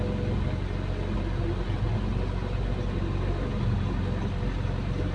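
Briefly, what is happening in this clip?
Caterpillar excavator's diesel engine running with a steady low drone, heard from inside the cab as the machine digs.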